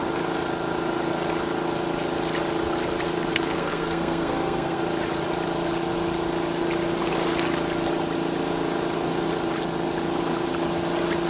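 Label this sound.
ship engine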